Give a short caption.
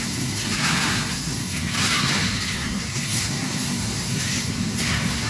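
A flat metal spatula turning over a large steel pot of uncooked pasta mixed with oil and vegetables.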